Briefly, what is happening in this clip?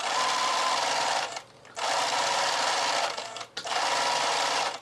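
Electric sewing machine stitching.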